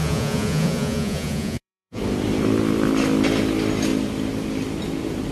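Crawler bulldozer's diesel engine running steadily, with a few short knocks about a second after it cuts out briefly and resumes louder.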